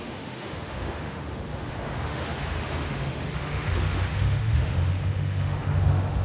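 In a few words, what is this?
wind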